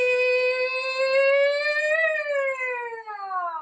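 A Peking opera performer's voice holding one long, drawn-out call in stylised declamation. The pitch swells slightly about halfway through, then falls away near the end.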